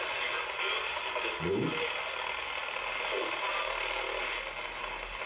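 Spirit box scanning radio frequencies: a steady hiss of radio static with brief broken fragments of sound.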